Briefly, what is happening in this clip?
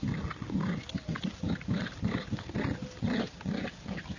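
Dogs growling during a tug-of-war over a toy: a rapid, irregular run of short, low growls.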